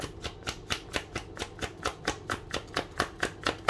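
Tarot cards being shuffled by hand: a steady run of quick card slaps, about four to five a second.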